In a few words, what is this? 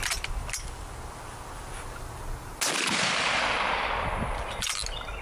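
shotgun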